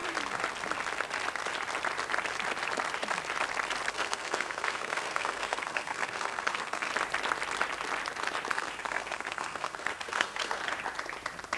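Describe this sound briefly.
Studio audience applauding.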